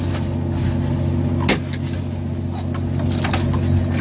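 Steady low drone of a fishing boat's engine running, with a single sharp knock a little under one and a half seconds in.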